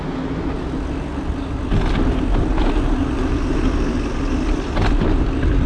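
Bicycle ride noise: steady rumble of tyres and wind on the camera, with a few short knocks and rattles. It gets louder about two seconds in.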